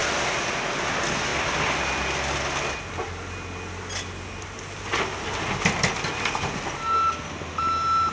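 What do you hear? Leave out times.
Heavy diesel demolition machinery running.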